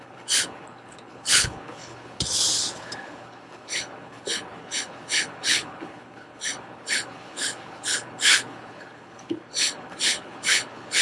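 Short, sharp puffs of breath blown through a drinking straw cut in half, about two half a second in runs, with one longer blow about two and a half seconds in. The puffs drive a bead of black watercolor across wet paper, the straw-blowing technique that draws out a thin branch.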